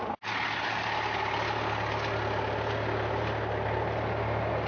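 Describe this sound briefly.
Farm tractor engine running steadily.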